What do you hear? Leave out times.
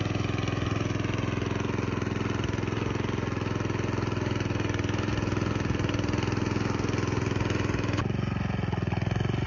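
Walk-behind tractor's small engine running steadily under load as it pulls a hiller plough through the soil, cutting furrows.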